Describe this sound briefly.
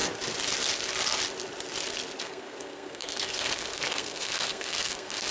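Silicone spatula stirring tuna salad with mayonnaise in a glass mixing bowl.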